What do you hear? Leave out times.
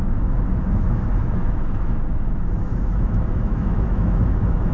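Car driving at steady speed: a continuous low rumble of tyre, road and engine noise.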